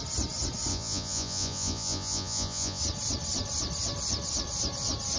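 UH-1 Huey helicopter shutting down: the two-bladed main rotor beats in a quick, even rhythm of about five pulses a second over a low rumble, while the turbine whine slowly falls in pitch as it winds down.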